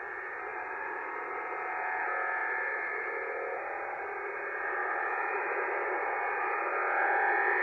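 Over-the-horizon military radar signal heard on the 40-metre amateur band through an HF radio's speaker, received at about signal strength 9 and creeping up in frequency: a steady noise-like signal with faint held tones inside, getting louder about two seconds in and again near the end.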